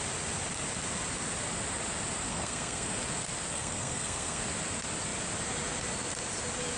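Steady rush of a mountain stream with a campfire crackling, a handful of sharp snaps standing out over a steady high hiss.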